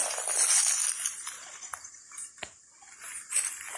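A few faint crunches and rustles of footsteps on dry leaf litter and bark, fading to near silence about halfway through.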